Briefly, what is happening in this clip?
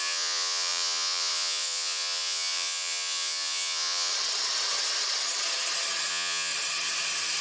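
Angle grinder with a thin cutting disc cutting through a high-carbon steel metalworking file held in a vise. It gives a loud, continuous high whine and rasp of the disc in the steel, whose pitch shifts a few times as the disc bites and eases.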